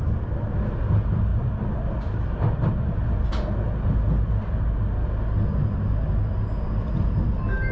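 Tram running along the track, heard from inside the car: a steady low rumble of wheels on rails, with a few sharp clicks about two and a half to three and a half seconds in.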